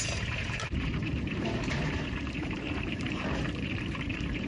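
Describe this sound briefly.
Cooking at a street-food stall: a steady hiss of liquid, as from frying or pouring, with several sharp clinks.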